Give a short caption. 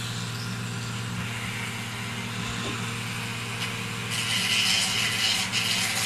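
Flexible-shaft rotary tool running with a steady hum.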